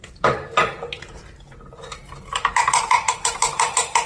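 A spoon stirring hair dye in a hotel cup: two knocks against the cup, then from about halfway a fast, even clinking against the cup's sides, about six strokes a second.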